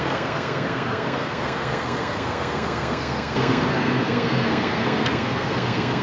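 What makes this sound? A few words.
traffic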